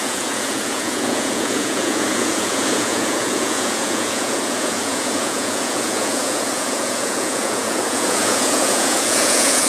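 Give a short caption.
Ocean surf breaking and white water washing over and around a rocky reef shelf.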